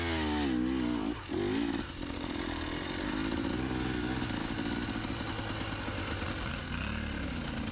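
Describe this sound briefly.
Enduro motorcycle engine running as the bike is ridden off-road.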